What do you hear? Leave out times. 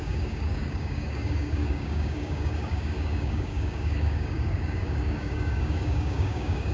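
Autorack freight cars rolling slowly past on the rails: a steady low rumble of wheels and car bodies.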